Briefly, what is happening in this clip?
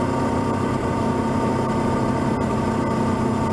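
Honda CB500X's 471 cc parallel-twin engine running at a steady cruise on the move.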